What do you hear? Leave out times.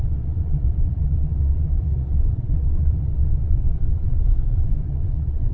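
Steady low rumble of a car driving slowly, its engine and tyre noise heard from inside the cabin.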